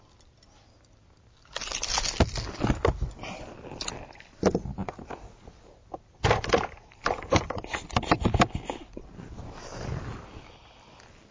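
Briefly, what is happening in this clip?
Several bursts of rattling and scraping from handling a small snook that was just landed on a treble-hooked lure on a boat deck, with quieter gaps between the bursts.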